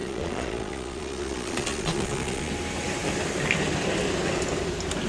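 A steady mechanical hum held on one tone over a low rumble, with a few faint ticks.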